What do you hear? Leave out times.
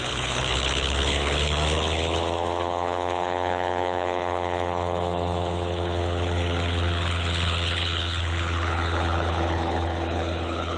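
Aviat Husky A1-B's Lycoming O-360 four-cylinder engine and propeller running at low power.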